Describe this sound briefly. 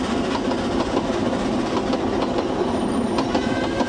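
Ffestiniog Railway narrow-gauge steam train running past: locomotive exhaust and the rumble and clatter of coach wheels on the rails.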